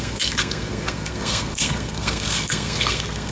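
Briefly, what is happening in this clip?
Close-miked eating of a chili cheese coney.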